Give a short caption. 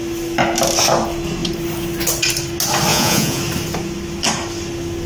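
A screwdriver and hands working on the plastic and metal parts of an HP LaserJet 1320 printer during disassembly: scattered clicks and taps.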